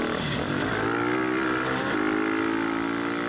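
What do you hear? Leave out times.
Motorcycle engine revving up and dropping back again and again as it accelerates out of and slows into the bends, with wind rushing over the microphone.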